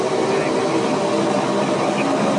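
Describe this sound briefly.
Steady engine drone with several level tones, heard from inside a moving pickup truck's cab pacing a taxiing turboprop plane, with faint voices underneath.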